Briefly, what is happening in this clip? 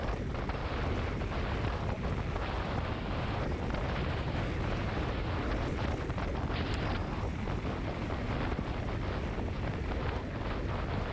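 Loud, steady wind noise rushing over the microphone of a camera mounted on a motorcycle moving at road speed.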